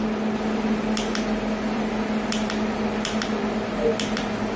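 Small push button on a mini RGB LED controller pressed repeatedly, faint clicks in quick pairs about five times, over a faint steady hum.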